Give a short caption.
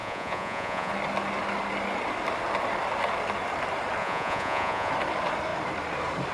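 OO gauge model train running past on its track: a steady whirr of wheels rolling on the rails, with faint ticks.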